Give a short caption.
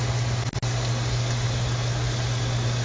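Chicken breast pieces sizzling as they sauté with onion, garlic and whole spices in a nonstick pan, over a steady low hum.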